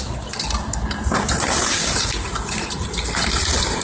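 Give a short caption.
Pigeons in a wire loft flapping their wings in several short bursts.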